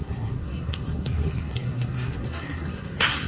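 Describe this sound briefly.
Cat and kittens eating wet cat food from a plastic tray: a steady patter of small wet smacking and licking clicks over a low hum.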